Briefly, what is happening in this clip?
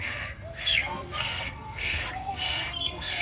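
Parrots calling.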